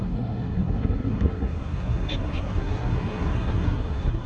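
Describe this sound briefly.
KTM Duke 200's single-cylinder engine running through city traffic.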